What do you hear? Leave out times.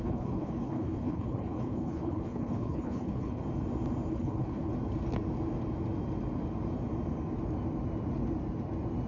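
Steady cabin noise of a Boeing 737 MAX 9 on approach, heard from a window seat over the wing: the airflow and CFM LEAP-1B engines make a constant low noise, with a few faint steady tones above it.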